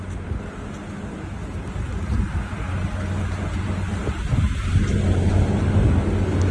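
Hurricane-force wind rushing and buffeting over a steady low hum, growing louder through the second half.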